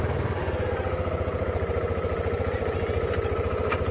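A small engine running steadily with a fast, even pulse, starting to fade near the end.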